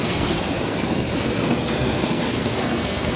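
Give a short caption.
Bakery packaging line with an Ilapak flow wrapper running, making a steady, loud mechanical clatter of many quick clicks and rattles from the conveyor and wrapping mechanism.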